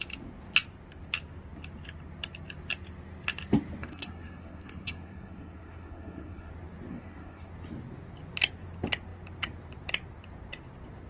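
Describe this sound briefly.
Antler pressure flaker pressing flakes off a flint biface: irregularly spaced sharp clicks and snaps as flakes pop off the edge.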